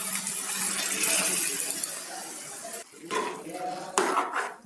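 Hot, wet khichuri of rice, lentils and vegetables poured into a steel kadai of fried egg masala, sizzling with a steady hiss. From about three seconds in come a few sharp clinks and scrapes of metal on the pan.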